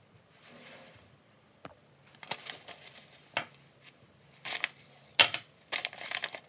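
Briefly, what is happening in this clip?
Small pocket items such as keys and coins being set down and moved about on sheets of paper: a scatter of light clicks and clinks, with short bursts of paper rustling.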